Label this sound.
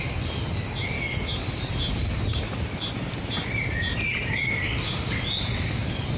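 bird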